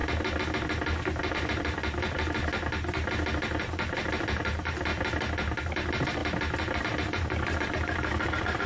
The Shetland Textile Museum, Böd of Gremista, Lerwick, Shetland - Spinning Shetland wool in the Shetland Textile Museum
This is the sound of Sue Athur from the Shetland Guild of Spinners, Knitters, Weavers and Dyers spinning yarn in the Shetland Textile Museum. She was working from some commercially prepared tops in a wide variety of natural Shetland sheep shades. This kind spinner who let me record her at the wheel, and another lady who works there - Barbara Cheyne - were both extremely helpful and friendly during my visit. We had an involved discussion about Fair Isle knitting and the use of colours in stranded knitwear. In the background, just beneath the sound of the spinning wheel, you can hear the sound of Barbara's knitting needles, clacking away gently in the background. She was making small gauntlets on metal needles while I recorded the sound of the wheel.